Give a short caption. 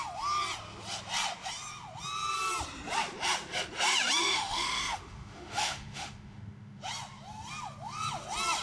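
FPV racing quadcopter's brushless motors and propellers whining in flight, the pitch swooping up and down in quick arches as the throttle is punched and chopped through flips and rolls.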